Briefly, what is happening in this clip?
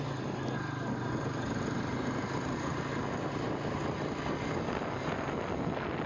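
ATV engine running under way, its note rising and falling with the throttle.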